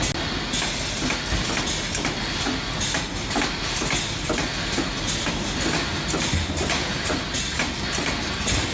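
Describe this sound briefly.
Sixth-generation automatic filter cage welding machine running, its ring of pneumatic welding heads clacking as it welds the wire cage.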